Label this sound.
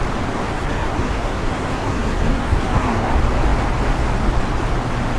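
river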